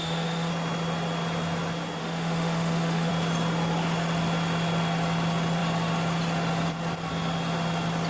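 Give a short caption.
Colchester lathe running while a twist drill in the tailstock chuck bores into a free-machining aluminium part.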